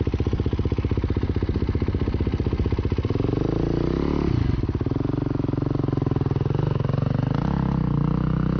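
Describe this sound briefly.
Dirt bike engines idling while the bikes are stopped.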